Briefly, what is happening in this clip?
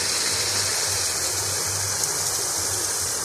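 Rushing, splashing water from a rock-lined pond with a water wheel.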